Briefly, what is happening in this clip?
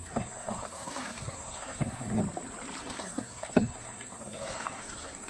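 Canoe paddles dipping and pulling through calm river water beside an aluminum canoe: irregular splashes and drips.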